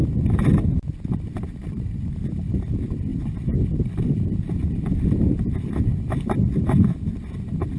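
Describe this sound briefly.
A ridden horse's hoofbeats and movement, heard from the rider's camera, over a heavy low rumble, with scattered sharp clicks.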